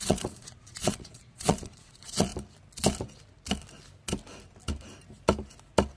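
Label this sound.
cleaver chopping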